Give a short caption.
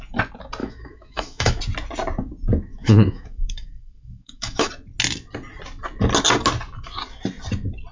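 Plastic shrink-wrap crinkling and tearing as it is slit with a box cutter and pulled off a cardboard box, with scattered taps and scrapes of the box being handled.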